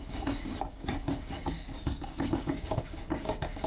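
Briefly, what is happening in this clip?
Hand screwdriver turning screws into a plastic electric hook-up inlet housing on a van's side panel: a steady run of small irregular clicks and scrapes, with a few sharper clicks.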